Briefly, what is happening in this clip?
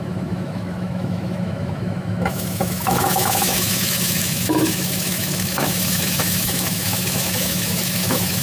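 Red and yellow bell pepper pieces frying in hot oil in a nonstick frying pan.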